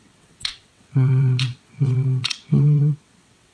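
A man hums three short, steady notes, the last a little higher, with a sharp click about half a second in and another after the second note.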